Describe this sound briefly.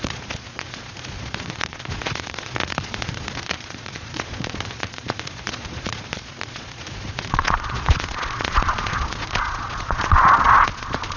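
Steady hiss strewn with irregular crackles and pops, like the surface noise of an old film or record soundtrack.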